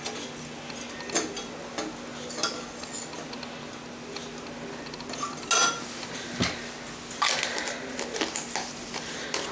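Metal teaspoon stirring liquid in a small glass bowl, clinking and tapping against the glass in scattered light taps. The sharpest tap comes about five and a half seconds in and a quick run of taps follows near eight seconds.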